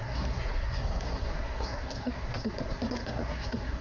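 Plastic engine shroud of an Echo PB500H leaf blower being handled and worked loose, with a run of light clicks and knocks about halfway through, over a low rumble.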